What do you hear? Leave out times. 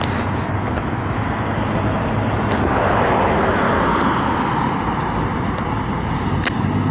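Street traffic: a few cars pass by one after another, each swelling and fading, over a low steady engine hum.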